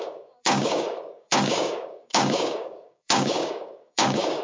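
Gunshots from an AR-15 pistol with a 7.5-inch barrel, fired singly at a steady pace of about one a second: five shots, each fading out over most of a second before the next.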